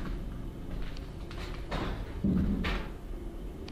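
Footsteps on a gritty floor in an empty hallway, and a dull thump of unknown origin about two and a half seconds in.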